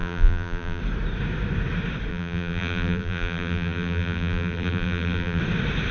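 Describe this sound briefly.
Wind rushing over the microphone of a camera on a road bicycle descending at speed, a steady noise with gusts of low buffeting.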